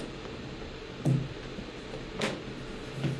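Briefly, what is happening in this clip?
Prints, paper and small objects handled on a worktable.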